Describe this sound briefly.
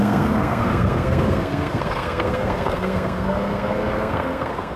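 SUV pulling away and driving past.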